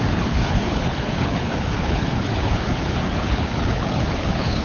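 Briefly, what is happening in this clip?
Steady, loud rushing noise with no speech: an even roar from low to high pitch that stays level throughout.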